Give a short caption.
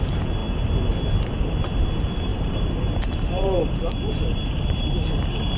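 Steady outdoor city background: the low hum of distant traffic.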